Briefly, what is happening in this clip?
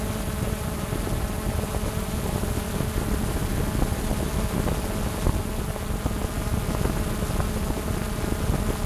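Xiaomi Mi Drone quadcopter's motors and propellers buzzing steadily in flight, a whine of several pitches over a rough low rumble.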